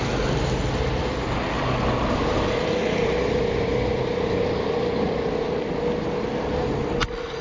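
Motorcycle engine running as it passes close by and pulls ahead, over a steady rumble of road and wind noise. A single sharp click comes about six and a half seconds in.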